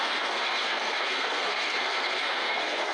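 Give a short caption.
Container freight train behind a Class 66 diesel locomotive passing close by.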